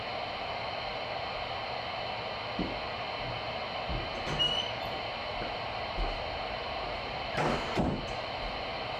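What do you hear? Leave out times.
Steady hiss of AM static from a Voyage CB radio's speaker with the squelch open, tuned to channel 22 (27.225 MHz) while no one is talking.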